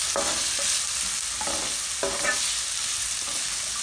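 Chopped onions frying in ghee in a kadai with a steady sizzle, being fried till golden. A wooden spatula stirs them, scraping and knocking against the pan a few times.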